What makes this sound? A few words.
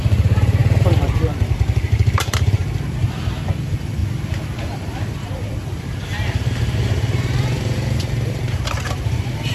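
motorbike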